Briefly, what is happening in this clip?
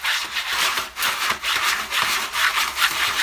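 Cat digging in a litter tray of long pellet litter, its paws scraping and scattering the pellets in quick, continuous scratching strokes.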